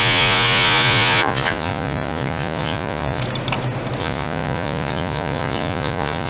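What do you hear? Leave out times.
An ultrasonic cleaner with a water-filled beaker runs under a steady low hum from the small circulation pump and water flowing through the tubing.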